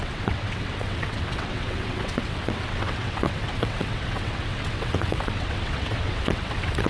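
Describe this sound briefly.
Rain drumming on an umbrella held overhead.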